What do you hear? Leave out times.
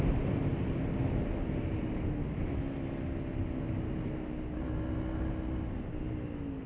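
Motorcycle engine under way while riding, with a low wind rumble.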